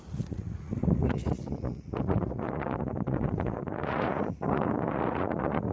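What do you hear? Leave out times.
Wind buffeting the camera's microphone, a gusting rush that swells and drops.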